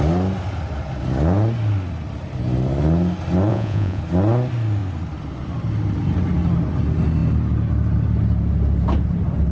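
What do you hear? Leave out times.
Peugeot 206 GTi race car's four-cylinder engine idling steadily.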